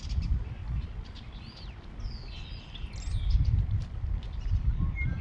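Wind buffeting the microphone in gusts, strongest about halfway through. Over it, a few high, sliding bird calls, twice.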